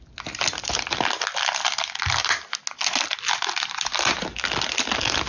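Packing material crinkling and crackling as it is handled and unwrapped by hand, with a few sharper crackles near the middle and near the end.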